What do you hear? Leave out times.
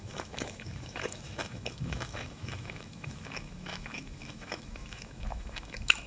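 Close-miked chewing of a mouthful of food with the mouth closed: soft, wet crunching and small mouth clicks.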